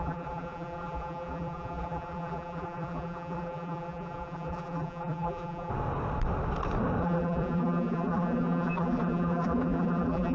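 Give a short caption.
JCB 55Z mini excavator's diesel engine running steadily.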